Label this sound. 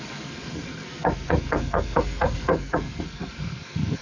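knocking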